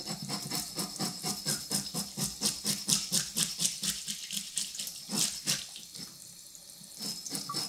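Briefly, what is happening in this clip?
Fish scaler scraping the scales off a striped beakfish (ishidai).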